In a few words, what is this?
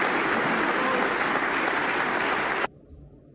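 applause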